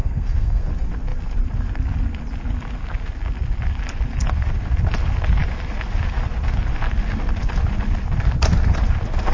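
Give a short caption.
Trek Roscoe 6 mountain bike rolling down a dirt forest trail: wind buffeting the microphone as a steady low rumble, with tyre crackle on the dirt and scattered clicks and rattles from the bike.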